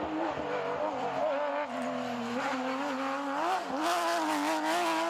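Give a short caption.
Rally car engines revving hard as cars pass one after another, pitch climbing steeply through the gears and falling away on lifts and braking, several times over.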